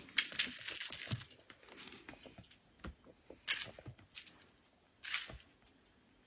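Soft thumps of a kitten leaping and landing on a tatami mat as it swipes upward at a toy, with three short bursts of crinkly rustling.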